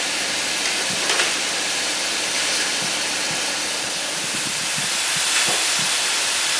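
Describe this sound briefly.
Steam locomotive letting off steam.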